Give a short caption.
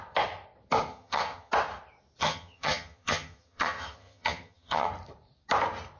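Knife chopping fish on a wooden cutting board.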